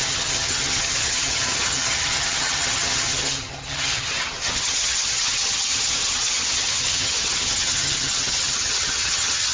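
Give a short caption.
60-grit abrasive sanding a Land Rover bonnet panel.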